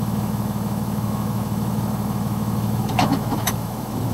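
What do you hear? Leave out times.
Box truck engine idling steadily, heard from inside the cab.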